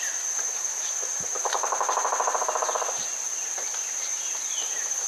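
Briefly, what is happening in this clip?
Woodland insects keep up a steady high-pitched trill throughout.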